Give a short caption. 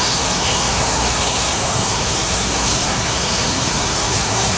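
Honey bee swarm clustered on a branch, buzzing steadily within the outdoor noise.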